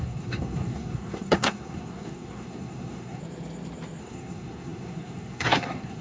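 Footsteps and knocks on a sailboat's deck: a sharp double knock about one and a half seconds in and a longer thump near the end, over a faint steady low hum.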